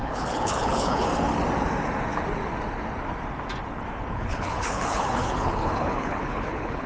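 Road traffic going past on a seafront road, a steady rush of engine and tyre noise that grows louder twice, about half a second in and again around four and a half to five and a half seconds in, as vehicles pass.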